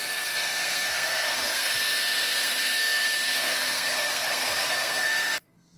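Handheld hair dryer blowing air: a steady rush with a thin high whine. It switches on just after the start and cuts off suddenly about five and a half seconds later.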